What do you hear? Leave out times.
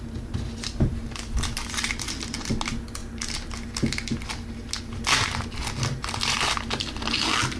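Shiny foil wrapper of a 2011-12 Panini Titanium hockey card pack crinkling in quick, sharp crackles as it is torn open and worked by hand.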